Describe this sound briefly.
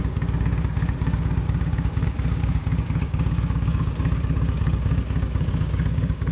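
2005 Harley-Davidson Road King's Twin Cam 88 V-twin idling steadily through Vance & Hines exhaust, a low, even train of firing pulses with no revving.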